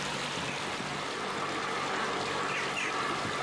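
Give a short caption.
Motor cruiser under way, its engine humming steadily under the wash of water along the hull.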